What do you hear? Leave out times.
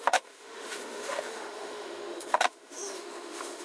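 Hand-held cutter snipping thin wooden craft sticks into short pieces.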